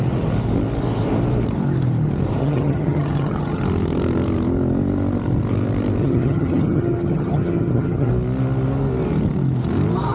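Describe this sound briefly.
Honda CRF125 four-stroke pit bike engines racing together on a dirt track, the nearest one loudest, its pitch rising and falling over and over as the throttle is opened and closed.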